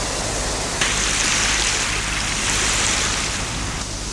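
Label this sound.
crow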